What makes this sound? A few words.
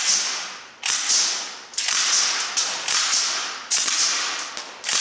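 airsoft gun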